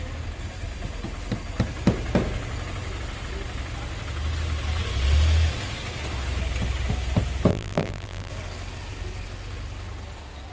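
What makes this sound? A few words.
hammer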